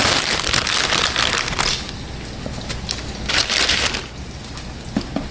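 Plastic instant-ramen packet torn open and crinkled as the dried noodle block is pulled out. The loudest rip comes right at the start, followed by scattered crinkles, and it is quieter from about one and a half seconds in.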